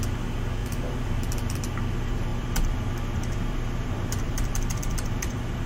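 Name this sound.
computer keyboard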